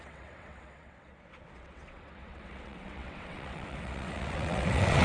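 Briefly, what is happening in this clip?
Great Western Railway Class 800-series Intercity Express Train running through at speed, its rumble fading as it draws away.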